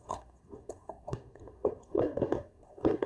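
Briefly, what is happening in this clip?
Crunching and chewing of dry, crumbly edible clay chunks bitten off by mouth.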